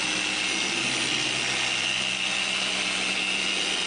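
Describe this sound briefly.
Dual-action machine polisher with a foam pad running steadily against a car's door panel, a continuous high whine over motor noise, polishing the paint during a paint enhancement.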